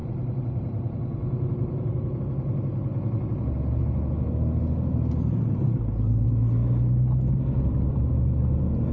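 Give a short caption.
Heavy goods lorry's diesel engine heard from inside the cab while driving, a steady low hum whose note steps up and down several times as it changes gear and speed. A few sharp knocks cut through.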